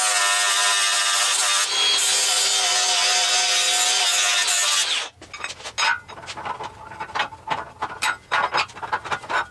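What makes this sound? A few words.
metalworking tools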